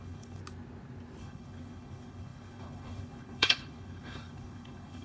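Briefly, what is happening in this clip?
Steady low hum with a few faint clicks.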